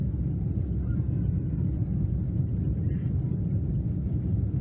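Loud, steady low rumble inside an airliner cabin from a jet engine running with its cowling torn off in flight, the sign of an in-flight engine failure.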